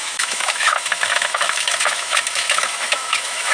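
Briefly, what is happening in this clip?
Scattered small clicks, taps and crackly rustling as the resin-framed sashes of an interior sliding window are handled and fitted into their frame.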